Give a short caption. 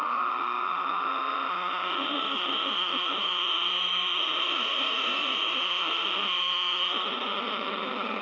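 Distorted electrical hum and noise from a Marshall mini-stack amp driven by a ProCo RAT and a Marshall Guv'nor distortion pedal, with the guitar strings muted so it is not guitar feedback: a steady buzzing drone with several tones.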